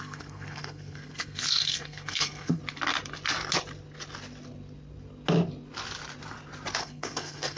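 Plastic cling film crinkling and rustling in irregular bursts as it is pulled and pressed around the rim of an aluminium baking tin, with one sharp click a little past halfway.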